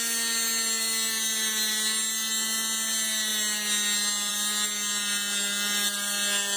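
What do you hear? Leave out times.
Dremel rotary tool on a flex shaft, running steadily with a high whine and a grinding hiss as its cutter bit eats into a port of a Husqvarna 372 XP chainsaw cylinder. Its pitch sags a little now and then under load as the bit works through the top of the port, the hard first cut.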